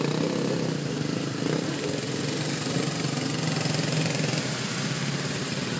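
Motorcycle engines running steadily at low revs as a group of motorcycles and scooters ride slowly in a line over a rough dirt road.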